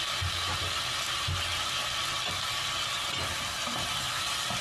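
Okra stir-fry sizzling steadily in a non-stick saucepan on a gas stove, while a wooden spatula stirs it and knocks against the pan several times, the loudest knock a little past three seconds in.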